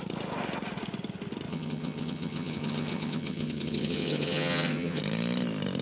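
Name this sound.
model airplane engine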